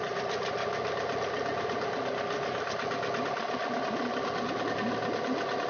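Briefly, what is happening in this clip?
Yamaha 8 HP two-stroke outboard motor running at idle.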